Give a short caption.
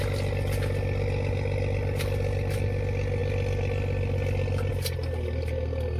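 Boat engine running steadily with a low drone.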